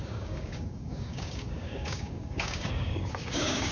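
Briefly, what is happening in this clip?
Footsteps and handling rustle on a handheld phone's microphone, with scattered light clicks over a steady low background rumble.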